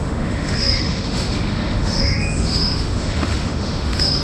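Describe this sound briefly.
Several woodland birds singing, a steady run of short high chirps repeating throughout, over a low steady rumble and soft footsteps on a dirt path.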